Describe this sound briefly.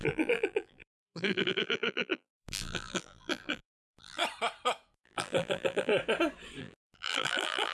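Recorded laughs played one after another with short gaps: a long string of separate bursts of laughing, each a run of quick 'ha-ha' pulses, some high-pitched and some deep.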